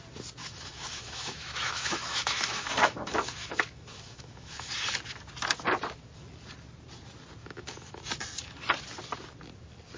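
Paper pages of a hardcover picture book being turned by hand: several separate rustles of paper sliding and flipping, with a few soft taps.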